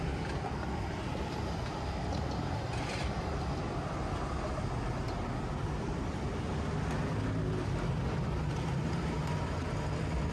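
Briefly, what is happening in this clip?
Road traffic running past a street-food stall.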